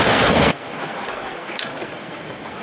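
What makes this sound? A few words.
ocean waves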